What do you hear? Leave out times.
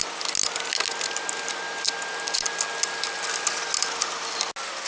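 Metal clinks, knocks and clattering of tools and parts as an engine generator (Shindaiwa EG16) is dismantled by hand.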